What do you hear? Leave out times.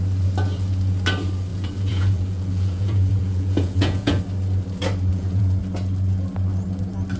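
Fried rice being stir-fried in a wok: sizzling.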